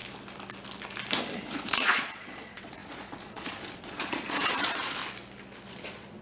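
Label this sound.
plastic packaging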